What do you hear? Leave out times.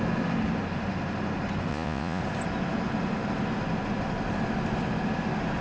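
A truck driving along a highway, heard from inside the cab.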